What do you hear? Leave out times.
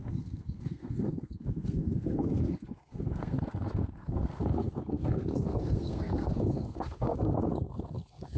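Wind buffeting the microphone.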